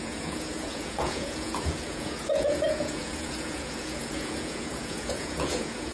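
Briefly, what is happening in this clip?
Water running steadily, like a tap filling a sink or tub.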